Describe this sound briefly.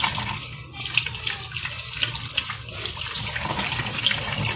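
Water from a kitchen tap running and splashing into a sink basin as ripe mangoes are washed by hand. The water sound drops away briefly several times.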